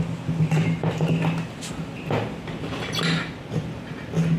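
A few light clicks and knocks from handling test leads and a circuit board on a workbench, over a faint low hum that comes and goes.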